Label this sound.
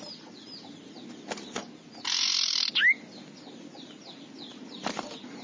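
common iora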